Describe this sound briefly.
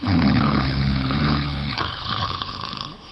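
A man snoring in a drunken sleep.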